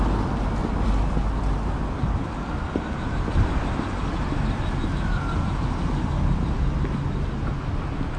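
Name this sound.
traffic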